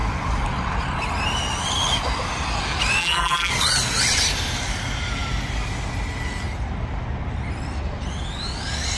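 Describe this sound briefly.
Electric Kyosho GT2-E radio-controlled car driving on asphalt.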